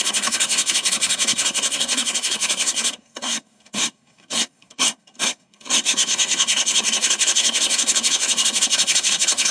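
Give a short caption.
Hand hacksaw cutting through a cast metal lathe headstock stand held in a vise, in rapid back-and-forth strokes with a few short pauses.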